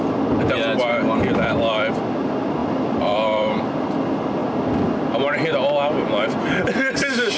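Steady road and engine noise inside a moving car's cabin, with a man's voice coming in over it in several short wordless stretches.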